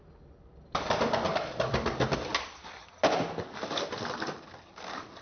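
Skateboard wheels rolling hard over rough concrete, a loud, close rattle full of clicks that starts suddenly about half a second in. A single sharp crack of the board hitting the pavement comes about halfway through, followed by quieter rolling and clatter.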